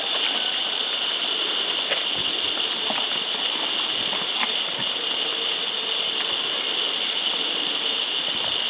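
A steady, high-pitched insect chorus in the summer vegetation, with a few faint, scattered clicks.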